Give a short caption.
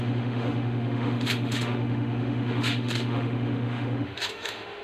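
Kitchen knife chopping pechay stems on a plastic cutting board: short, sharp chops at an uneven pace.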